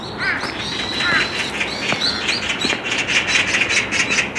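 Birds chirping: a few short downslurred calls, then a fast run of repeated chirps in the second half.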